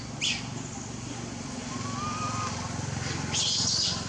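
Short high bird chirps, once early and in a quick cluster near the end, with a brief thin whistle in the middle, over a steady low hum of a distant engine.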